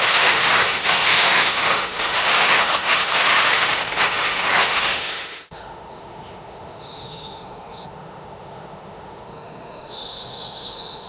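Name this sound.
tissue paper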